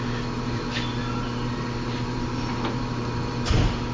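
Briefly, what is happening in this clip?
Steady electrical hum in a fab shop, with a few short, sharp knocks of metal being handled.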